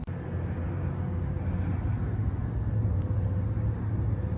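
A steady low rumble with a faint, even hum above it, like traffic or a running engine heard outdoors.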